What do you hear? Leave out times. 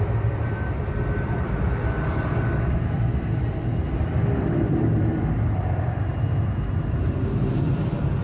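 Boeing 757-300 jet engines at takeoff power as the airliner accelerates down the runway.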